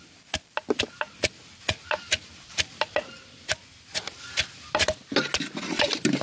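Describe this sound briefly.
Wooden pestle pounding chopped small green fruits in a wooden mortar.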